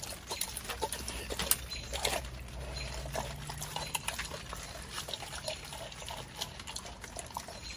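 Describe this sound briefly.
A pit bull chewing and tearing at a whole raw chicken: wet smacking and licking with irregular crunches and clicks of bone.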